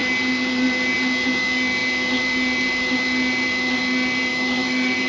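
Stepper motor of a CNC-converted Sieg X2 mini mill driving the table across at a steady jog speed: an even, continuous whine with a high tone above it.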